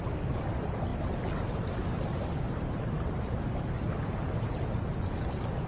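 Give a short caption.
Water running steadily without pause, the sound of a stream or waterfall.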